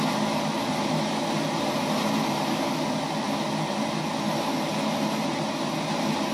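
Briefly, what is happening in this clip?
Steady hum and whir of an electric fan or air-handling unit, holding level with no breaks.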